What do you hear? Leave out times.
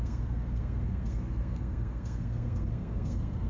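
Road noise inside a moving car: a steady low rumble of engine and tyres on asphalt, with short faint high clicks every so often.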